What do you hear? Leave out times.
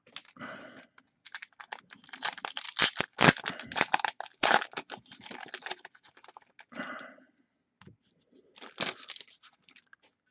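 Foil trading-card pack wrappers being torn open and crinkled by hand, in bursts of crackling with short pauses between them.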